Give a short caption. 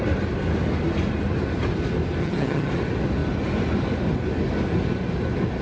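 Freight train tank cars rolling past a grade crossing, a heavy rumble with wheels clattering over the rail joints. As the rumble thins.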